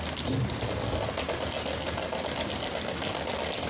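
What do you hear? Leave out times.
Small plastic wheels of a child's kick scooter rolling fast over the ribbed surface of a wet ramp walkway, a rapid, even run of clicks over a low rumble.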